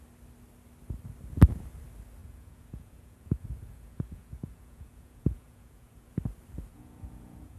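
A conveyor-belt sorting prototype's motor hum cuts off, and the hum comes back faintly about six and a half seconds in. In between there are scattered light clicks and knocks, the loudest a sharp knock under one and a half seconds in.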